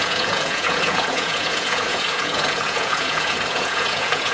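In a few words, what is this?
water tap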